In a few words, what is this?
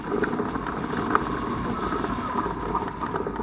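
wind noise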